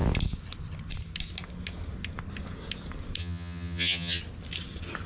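Hard plastic being twisted and snapped with needle-nose pliers as the connector housing is broken off a factory speaker's trim ring: irregular sharp cracks and clicks, with a cluster of louder snaps about three and a half seconds in.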